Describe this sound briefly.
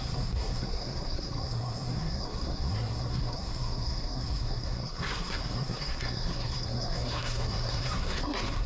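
Insects calling in a steady, unbroken high-pitched drone, with a few short rustles and clicks scattered through it.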